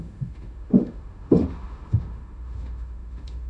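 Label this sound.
footsteps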